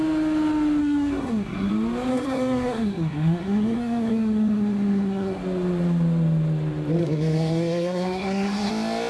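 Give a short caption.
Race car engine heard from inside the cockpit, held at mostly steady revs.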